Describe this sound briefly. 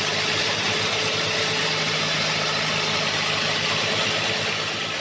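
Band sawmill running steadily, its blade sawing lengthwise through an old trembesi (rain tree) log: a steady machine hum with the noise of the cut.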